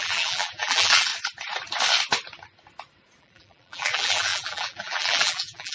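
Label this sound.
snack wrapper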